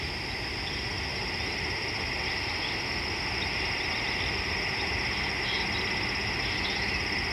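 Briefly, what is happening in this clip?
Steady chorus of crickets and other insects: an unbroken high-pitched trilling, with faint scattered chirps on top and a low steady rumble underneath.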